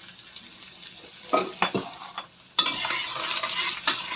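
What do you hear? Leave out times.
Chopped garlic sizzling in hot oil in a stainless steel wok while a metal spatula stirs it, scraping and clicking against the pan.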